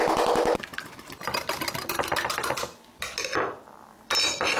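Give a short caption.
Close-miked kitchen prep sounds: sauce poured into a glass bowl, knocks and clinks of utensils against glass and metal, and scraping.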